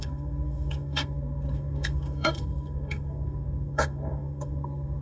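Close-up eating sounds of a person eating fried tilapia and rice by hand: scattered wet mouth clicks and lip smacks, with two sharper clicks about two and three and a half seconds in, over a steady low hum. Near the end he sips water from a plastic cup.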